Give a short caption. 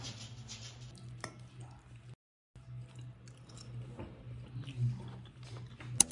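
Cardboard doors of a paper advent calendar being torn open and pulled back: a run of short rips and crinkling paper noises.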